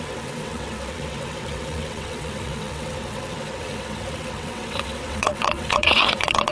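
Sound picked up by an underwater camera: a steady low hum, then from about five seconds in, a rapid run of sharp knocks and scrapes as the camera housing bumps against submerged rocks.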